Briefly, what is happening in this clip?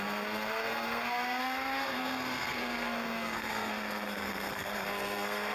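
Sport motorcycle engine and exhaust under way on twisty road, the engine note climbing under acceleration and falling off under engine braking several times.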